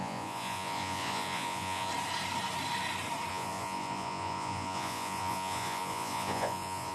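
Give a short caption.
Wood being rubbed and rasped, as in sanding a turned wooden pot, over a workshop machine running with a steady whine.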